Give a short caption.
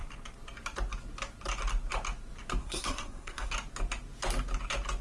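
Typing on a computer keyboard: a steady run of irregular keystroke clicks, a few of them louder than the rest.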